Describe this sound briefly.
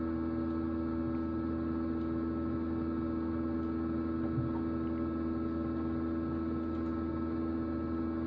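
Egg incubator running with a steady electrical hum made of several constant tones.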